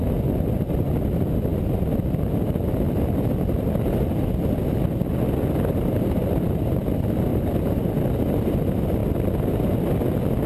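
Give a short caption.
Motorcycle on the move: a steady rush of wind on the microphone mixed with engine and road noise.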